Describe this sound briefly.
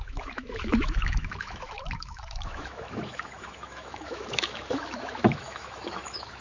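Canoe paddle strokes: irregular splashes and water trickling off the blade as the canoe runs downstream.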